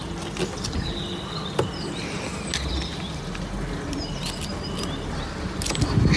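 Wire strippers stripping the insulation off electrical cable cores: a few faint sharp snips and clicks, with birds chirping faintly in the background and a louder rustle of handling near the end.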